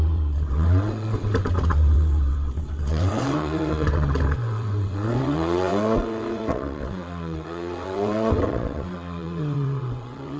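2022 Porsche Macan's turbocharged EA888 four-cylinder engine revved repeatedly through its quad exhaust tips, the pitch climbing and falling about four times.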